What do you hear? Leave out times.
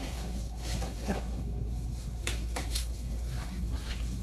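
Thin nitrile examination gloves being pulled on by hand: scattered light snaps and rustles over a steady low hum.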